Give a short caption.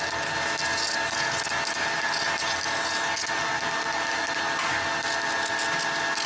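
Pencil scratching and ticking on a drawing board, in many short scattered strokes, over a steady hum of several tones.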